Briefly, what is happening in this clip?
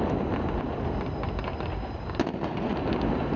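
Fireworks going off.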